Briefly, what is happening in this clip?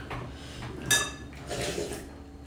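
Metal spoon clinking and scraping against a ceramic soup bowl during a meal of noodle soup, several sharp clinks that ring briefly.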